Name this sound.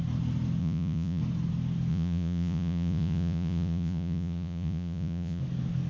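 car engine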